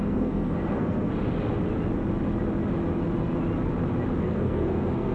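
Steady low mechanical rumble and hum of locomotive repair shop machinery.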